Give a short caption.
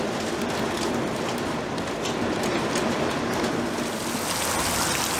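Heavy rain and gusting wind in a storm, a steady hiss.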